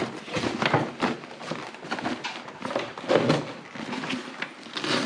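Nylon storage bags rustling and scraping, with light bumps, as they are pushed and shifted into a plastic hard case.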